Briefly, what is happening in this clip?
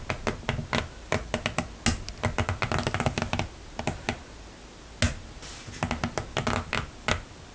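Small magnetic balls clicking as a chain of them is wound into a hollow cylinder, each ball snapping onto the ones below.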